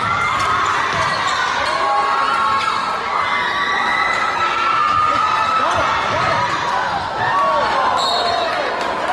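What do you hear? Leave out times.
Basketball game in a gym: the ball bouncing on the hardwood while players and spectators shout.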